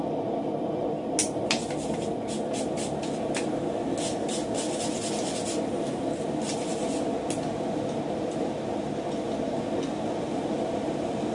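Steel wire brush scrubbed in quick back-and-forth strokes over a freshly forged iron bracket on the anvil, brushing off the forge scale, in runs of several strokes a second through the first two-thirds. Under it a steady background roar.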